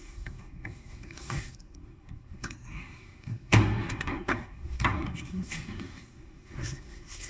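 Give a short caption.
Plastic windscreen cowl panel of a Renault Megane 2 being worked loose by hand: scrapes, rubbing and clicks of the plastic against the body, coming in several bouts.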